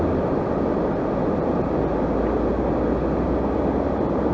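Steady rush of river water pouring through concrete culvert pipes and over rocks.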